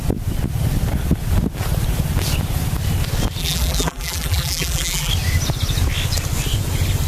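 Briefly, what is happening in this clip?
Wind buffeting the microphone outdoors: a loud, steady, fluttering low rumble.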